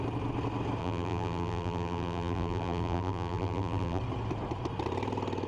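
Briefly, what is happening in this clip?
Harley-Davidson Iron 883 Sportster's air-cooled V-twin running steadily under way, heard from the handlebars.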